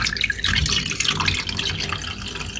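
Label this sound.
pouring water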